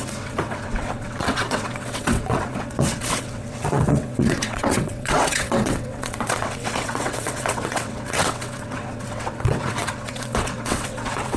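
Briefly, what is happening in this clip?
Trading-card boxes being opened and the packs inside handled: irregular crinkling and rustling of pack wrappers, with occasional taps and scrapes of the boxes.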